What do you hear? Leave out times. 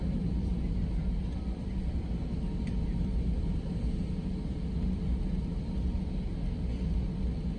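Steady low rumble inside the cabin of an Airbus A320 taxiing on the ground, its jet engines running with a faint steady whine over the rumble.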